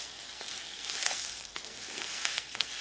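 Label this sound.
plastic packaging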